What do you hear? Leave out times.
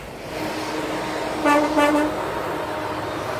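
Trucks driving past close by with diesel engines running, sounding their horns in a series of short and longer blasts.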